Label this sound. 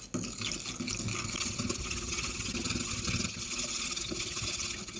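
spoon stirring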